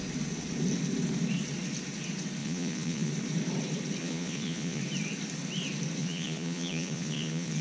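Steady low rumbling noise with a string of short bird chirps over it, several quick rising and falling notes in the middle of the stretch.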